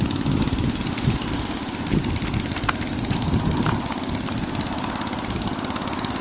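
Go-kart's 10 hp Tecumseh vertical-shaft lawnmower engine running under way, a steady rapid putter that grows a little louder near the end as the kart comes closer.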